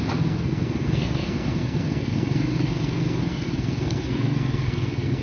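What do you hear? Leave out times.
Busy street traffic, with motorcycle and auto-rickshaw engines running close by in a steady low drone.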